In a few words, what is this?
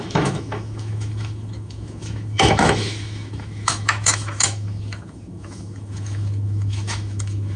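hand tools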